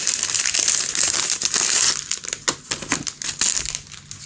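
Clear plastic wrapping crinkling as it is handled and pulled off a stack of cardboard punchboards. The crinkling is dense for about two seconds, then thins to scattered crackles.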